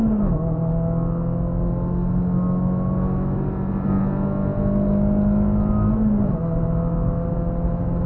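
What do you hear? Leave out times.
Car engine pulling hard under acceleration, heard from inside the cabin over road noise. Its pitch climbs steadily.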